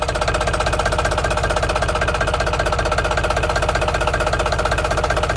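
Yanmar 4T90 four-cylinder diesel engine running steadily, close up, with a fast, even firing rhythm and the clatter of its injection.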